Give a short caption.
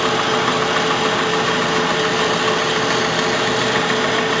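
Bandsaw running and its blade cutting through a wooden block: a steady motor tone under the cutting noise.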